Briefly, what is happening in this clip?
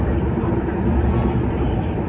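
Running noise heard inside a Kinki Sharyo–Kawasaki MTR Tuen Ma line train car in motion: a steady rumble of wheels and running gear with a constant hum.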